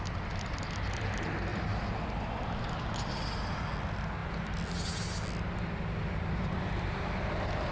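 Steady road-traffic noise mixed with wind on the microphone, with two short high hisses about three and five seconds in.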